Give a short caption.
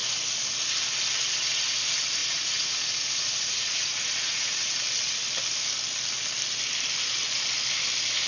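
Bacon-wrapped filet mignon searing in hot olive oil and butter in a cast iron skillet.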